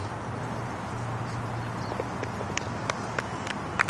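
Steady outdoor ambience with a low hum, then scattered hand claps from spectators beginning about two and a half seconds in: the start of applause for a putt on the green.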